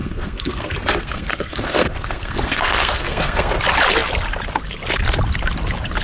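Small sea waves lapping and splashing at the hull of an outrigger boat, with a low steady rumble and scattered light knocks; the splashing is loudest about two to four seconds in.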